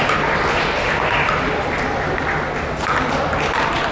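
Table tennis balls clicking against tables and paddles amid the hum of a large hall. Two sharper clicks come about three seconds in, less than a second apart.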